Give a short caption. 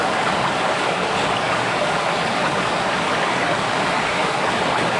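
Shallow stream flowing over rocks: a steady rush of running water.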